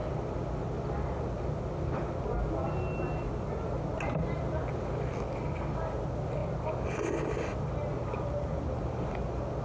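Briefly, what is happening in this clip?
A person eating French fries by hand and chewing, over a steady low hum.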